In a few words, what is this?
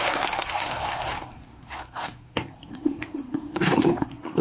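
slime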